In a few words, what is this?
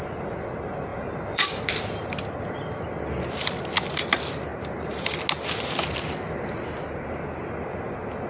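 air rifle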